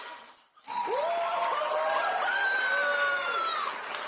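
A hard puff of breath blowing out a row of candles, then, about a second in, a woman's long, loud, high-pitched cry of triumph.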